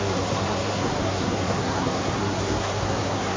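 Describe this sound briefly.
Ocean surf breaking and washing in: a continuous rushing roar of waves that gently swells and eases, with a steady low hum underneath.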